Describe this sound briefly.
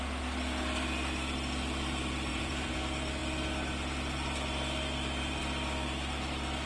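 Tracked combine harvester's diesel engine running steadily as the machine drives up to and onto the loading ramps.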